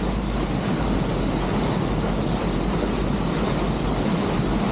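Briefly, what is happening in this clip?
Motorboat engine running steadily under way, a constant low drone with no change in speed.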